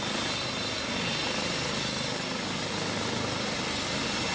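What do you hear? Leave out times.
Trauma helicopter running on the ground with its rotor turning: a steady rush of rotor and turbine noise with a faint high whine.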